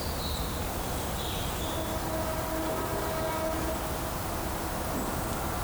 Cofton Hackett, Birmingham, UK - Lickey Hills (inside)
Recorded inside Lickey Hills Country Park with a Zoom H4n.
21 September